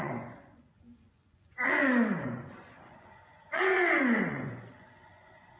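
A man's strained vocal exhalations with each rep of dumbbell hammer curls: three long groans about two seconds apart, each falling in pitch.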